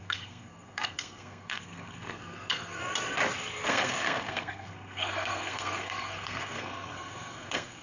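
Traxxas Slash radio-controlled truck driving hard: its motor whines up and down in pitch as it revs, with tyre noise and a string of sharp knocks as the truck bounces and lands. The loudest knocks come about three and a half seconds in, as it tumbles on the concrete.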